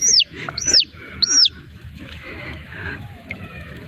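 Three loud, high chirps from a bird, about half a second apart, each rising and then falling in pitch.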